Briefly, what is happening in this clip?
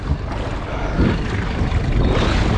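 Wind buffeting the microphone, with water sloshing and splashing against a small fishing boat's hull in open sea.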